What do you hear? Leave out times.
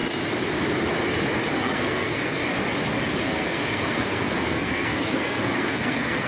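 SCT freight train's box and refrigerated wagons rolling past close by: a steady noise of steel wheels running on the rails.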